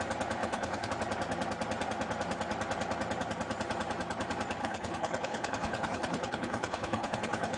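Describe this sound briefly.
Lanz Bulldog's single-cylinder two-stroke hot-bulb engine running steadily under load with a loud, rapid, even beat, driving a threshing machine by flat belt from its pulley.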